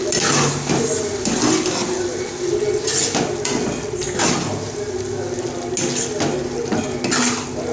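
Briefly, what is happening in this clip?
Metal spatula scraping and clanking against a kadai while the chicken gravy in it is stirred, in irregular strokes.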